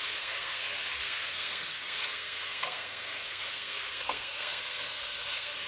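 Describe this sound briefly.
Cubes of beef sizzling as they brown in a pot while a wooden spoon stirs them, with a few light clicks of the spoon against the pot.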